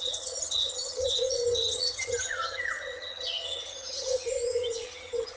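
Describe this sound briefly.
Birds calling.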